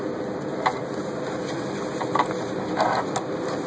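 Fabric and thread being handled at a Janome Super Automatic 348 sewing machine over a steady low hum: scattered light clicks, and a brief rustle about three seconds in as the fabric is drawn out from under the presser foot.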